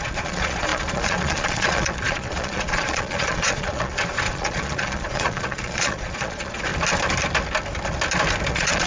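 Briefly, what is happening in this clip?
Bicycles ridden fast: a continuous low tyre rumble under a rapid rattle and clicking of chain and mechanism.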